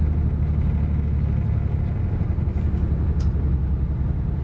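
Steady low rumble of an Avanti West Coast diesel passenger train running at speed, heard from inside the carriage.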